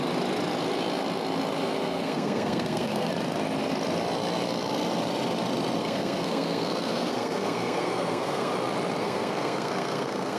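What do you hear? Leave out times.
The small engines of a string of dernies, motorised pacing bikes, running steadily as they lead racing cyclists past one after another.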